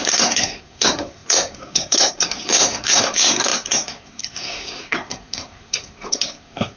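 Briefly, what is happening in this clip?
Clicking and rattling of bolts, nuts and hand tools as a CDI unit's metal mounting plate is repositioned on a motorcycle frame.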